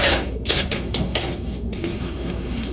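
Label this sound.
stirring stick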